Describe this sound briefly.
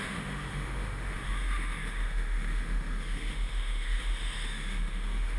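Dirt bike engine on a helmet camera, with a low wind rumble on the microphone.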